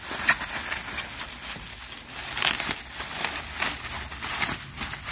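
Plastic bubble wrap being pulled off and crumpled in the hands: an irregular run of crinkling and crackling with sharper crackles here and there.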